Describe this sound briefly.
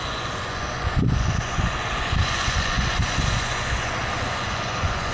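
Zetor tractor's diesel engine running steadily under load as it pulls a maize planter toward the listener, growing steadily louder as it approaches. A few short low thumps break in along the way.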